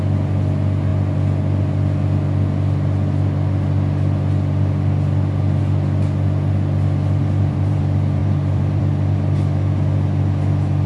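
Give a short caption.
Steady hum of a cold room's refrigeration evaporator fans.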